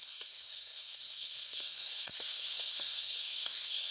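Green garlic stalks sizzling in hot oil in a wide metal kadai: a steady, loud hiss with scattered small pops.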